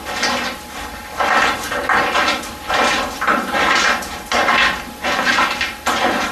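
Footsteps scuffing irregularly, about one or two a second.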